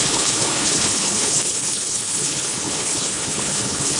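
Bone-in pork chops sizzling steadily on a hot flat-top griddle.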